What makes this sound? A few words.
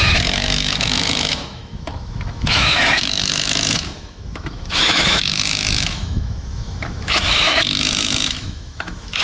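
power tool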